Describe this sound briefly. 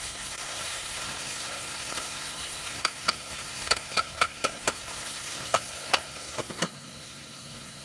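Chicken pieces sizzling as they fry in an aluminium pot.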